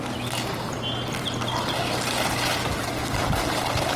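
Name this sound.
cardboard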